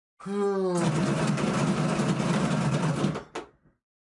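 A pair of dice being rolled in a round dice bowl. A brief falling tone about half a second in is followed by a dense rattle of about two seconds, and a single click as the dice come to rest.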